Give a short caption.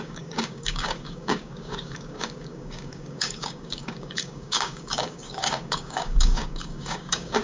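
Close-miked eating of breakfast food: irregular biting, crunching and chewing.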